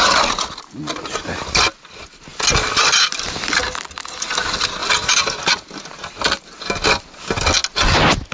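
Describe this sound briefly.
Hand ice auger cutting through thin first ice.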